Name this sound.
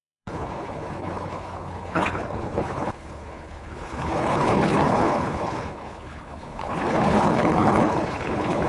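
off-road vehicle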